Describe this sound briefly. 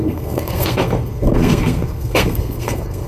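Kubota KX018 mini excavator's diesel engine running steadily under irregular knocks and clatters of rock, as riprap stones are handled by the bucket.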